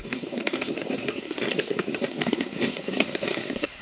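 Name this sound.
moka pot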